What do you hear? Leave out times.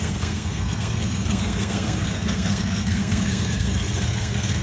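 Studebaker Hawk drag car's engine idling steadily.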